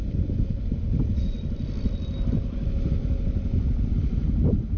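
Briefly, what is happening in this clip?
Wind buffeting the microphone over open sea: a loud, steady low rumble that keeps rising and falling unevenly.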